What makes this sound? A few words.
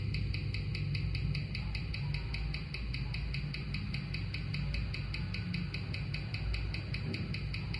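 watch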